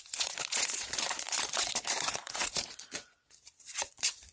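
Paper wrapper of a hockey card pack crinkling and tearing as it is opened, a dense crackling for about three seconds. After that come a few soft clicks and rustles as the loose cards are handled.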